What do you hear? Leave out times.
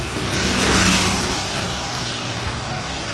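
Road traffic.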